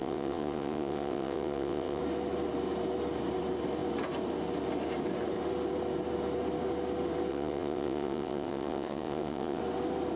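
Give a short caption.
Engine of an SCL 1000 compact loader running steadily while the machine drives, an even drone with a constant whine.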